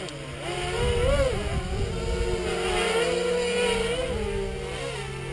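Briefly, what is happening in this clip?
Peon 230 quadcopter's electric motors and propellers whining, the pitch swooping up and down several times as the throttle is punched and cut during acro flying.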